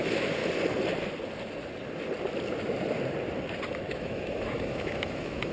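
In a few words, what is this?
surf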